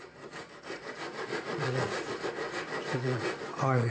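Handsaw cutting through plywood in back-and-forth strokes, freeing a pre-cut part from a boat-kit panel; it grows louder after a quiet start.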